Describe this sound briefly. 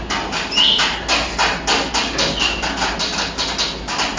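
Paper leaflets and packing being handled and folded, a quick run of rustles and crinkles, with a few short high chirps over it.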